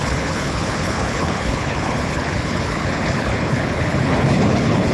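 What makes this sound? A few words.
elevated train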